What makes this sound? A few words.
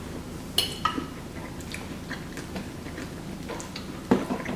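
fork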